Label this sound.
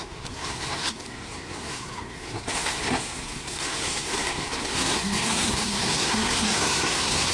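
handling noise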